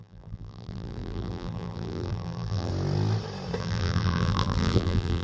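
Single-cylinder four-stroke 110cc pit bike engine on a converted mobility scooter, running under throttle. It grows louder as the scooter approaches and passes close by, with a shift in pitch as it goes past.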